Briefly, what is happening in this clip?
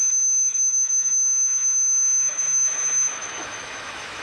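Wheels of a freight train of stainless-steel tank wagons squealing as it rolls past.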